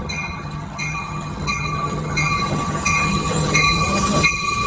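Amtrak Pacific Surfliner passenger train pulling slowly into a station, running with a steady low rumble and hum that grows louder as the cab car draws alongside. A bell rings over it in an even rhythm, about three strikes every two seconds.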